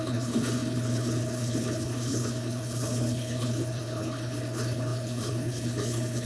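Tormek T4 wet sharpener running with a steady motor hum while a knife's bevel is ground on its turning stone, giving an even scraping over the hum.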